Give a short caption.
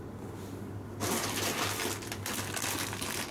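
Paper wrapping and a plastic snack bag crinkling and rustling as they are handled and opened by hand.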